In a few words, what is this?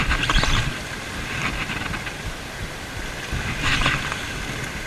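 waves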